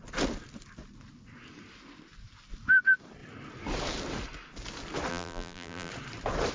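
Two short whistle pips in quick succession, each rising and falling slightly in pitch, over intermittent swishing of footsteps through dry grass cover.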